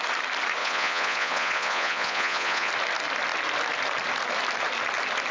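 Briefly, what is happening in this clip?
Large audience applauding steadily, a dense, even clatter of many hands clapping.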